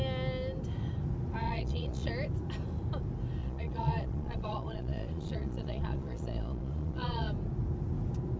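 Steady low road and engine noise inside a moving car's cabin, under a woman talking.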